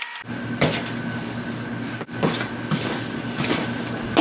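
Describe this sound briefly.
Irregular metallic clicks and clinks, some in quick clusters, from the chain and ram of an engine hoist being worked to raise a cast-iron milling machine base.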